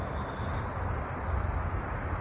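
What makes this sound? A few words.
insect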